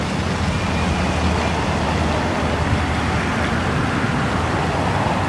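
Steady outdoor background noise: an even hiss over a low hum that is strongest in the first half, with no bird calls.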